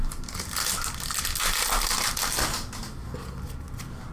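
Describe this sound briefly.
Upper Deck hockey card packs and their box being opened by hand: wrappers ripping and crinkling, with the rustle of cards and packaging in uneven bursts.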